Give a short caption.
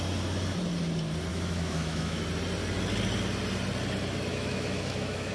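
Kubota L5018 tractor's diesel engine running steadily under load while pulling a rotary tiller through paddy soil.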